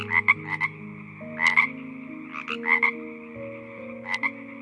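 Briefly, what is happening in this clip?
European water frog croaking.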